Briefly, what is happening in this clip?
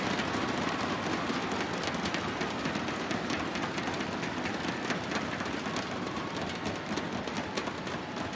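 Large arena crowd cheering and clapping in celebration of a match win, a dense roar with crackling claps that fades gradually.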